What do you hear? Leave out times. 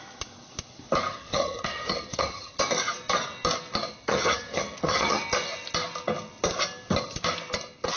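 A metal spoon stirring and scraping cashews and lentils frying in oil and ghee in a stainless steel pan, with frequent clinks over a light sizzle.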